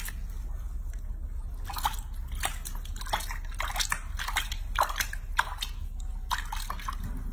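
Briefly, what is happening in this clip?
Hands scooping and splashing bathwater in a small sink while washing a baby monkey: an irregular run of small splashes and drips.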